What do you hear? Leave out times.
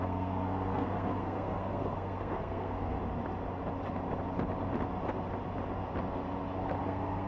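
Car engine and tyre noise heard inside the cabin while driving, a steady low drone whose engine pitch slowly rises and falls.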